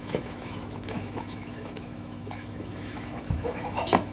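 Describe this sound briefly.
Small scissors snipping and scraping at packing tape on a cardboard shipping box: faint, scattered clicks and taps.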